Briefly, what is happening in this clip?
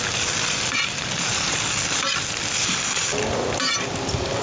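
Bacon sizzling steadily on a hot steel flat-top griddle, with scattered scrapes and taps of a metal spatula on the steel as the strips are turned.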